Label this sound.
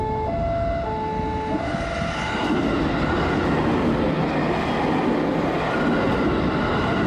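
crossing alarm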